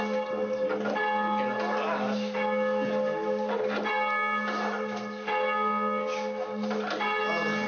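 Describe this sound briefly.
Church bells rung full-circle by ringers pulling bell ropes, the bells of a small ring striking one after another in a steady repeating rhythm.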